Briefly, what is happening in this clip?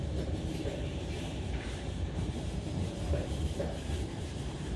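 A De Lijn tram running past the platform of an underground tram station, its wheels rumbling and clattering on the rails.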